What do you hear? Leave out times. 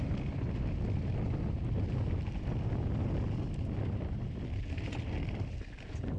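Full-suspension mountain bike, an Orbea Occam TR M30, riding fast down a dirt forest singletrack: tyres rolling over dirt and leaves, with many short knocks and rattles from the bike going over bumps, under rumbling wind on the camera's microphone.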